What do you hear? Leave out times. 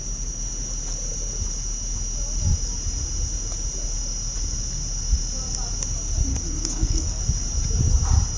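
Rabbits scuffling and digging in loose soil close by.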